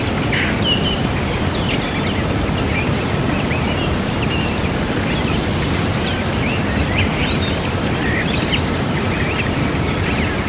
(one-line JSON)
{"date": "2014-02-19 10:00:00", "description": "Lagoaça, Freixo de Espada À Cinta, Portugal Mapa Sonoro do Rio Douro. Douro River Sound Map", "latitude": "41.19", "longitude": "-6.70", "altitude": "196", "timezone": "Europe/Lisbon"}